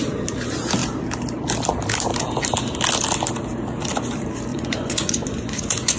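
Foil wrapper of a Pokémon trading card booster pack crinkling and tearing as it is handled and pulled open by hand, in a run of short crackles.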